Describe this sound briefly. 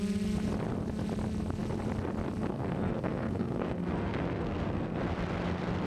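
Camera drone's electric motors and propellers buzzing steadily, the pitch wavering and stepping up and down as the craft flies, over a rush of wind on the microphone.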